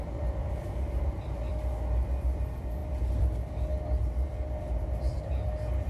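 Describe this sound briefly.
High Speed Train (Class 43 power cars with Mark 3 coaches) running at speed, heard from inside a passenger coach.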